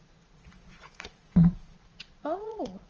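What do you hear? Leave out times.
An oracle card deck being shuffled by hand: a long run of quick, soft card clicks, broken by a few louder thumps as the deck meets the table.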